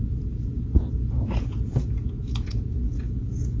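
Hands handling a small plastic action figure: faint rustles and small clicks, with one sharper click about a second in, over a steady low hum.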